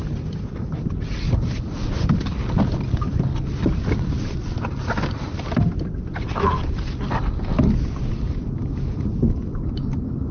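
Water sloshing against a plastic fishing kayak's hull with wind on the microphone, broken by about five sharp knocks and thumps, the loudest two about two and six seconds in.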